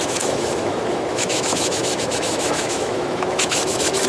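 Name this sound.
knife cutting rope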